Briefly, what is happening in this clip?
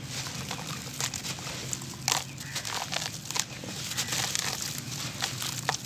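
Hands crumbling a wet, gritty cement slab, with continuous crunching and crackling of grit and several sharper crunches as chunks break off.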